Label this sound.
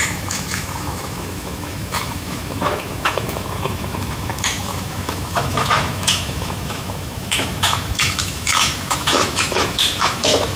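chewing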